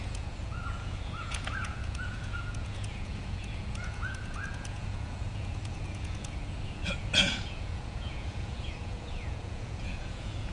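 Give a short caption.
Outdoor ambience of birds calling, with a few short rising chirps, over a steady low background rumble.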